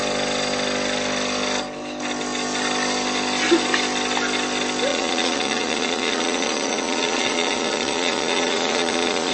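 Capsule coffee machine's pump humming steadily as it dispenses coffee, with a brief dip just before 2 s in. It stops abruptly near the end.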